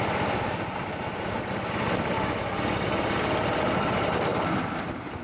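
Golf buggy's small engine running as the buggy drives, a steady drone with a fast pulse; it eases off and gets quieter about five seconds in.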